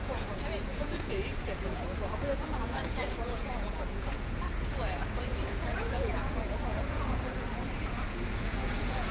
Songshan Cultural and Creative Park, Taipei City - Sitting by the roadside
in the Songshan Cultural and Creative Park Gateway, The traffic on the street with the crowd between, Sony PCM D50 + Soundman OKM II